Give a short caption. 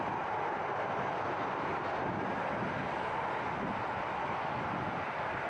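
Boeing 737-500's CFM56 turbofan engines running at taxi power, heard from a distance as a steady engine hum.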